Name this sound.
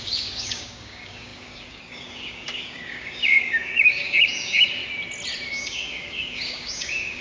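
bird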